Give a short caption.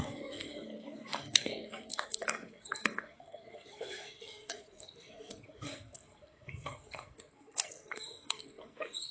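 Close-up wet chewing and mouth smacking as rice and fish curry are eaten by hand, with many small irregular wet clicks from fingers picking at the fish.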